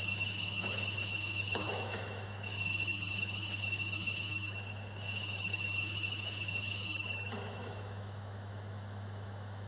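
Altar bells shaken three times, each ring lasting about two seconds, the third fading out about seven and a half seconds in. They mark the elevation of the consecrated host at Mass.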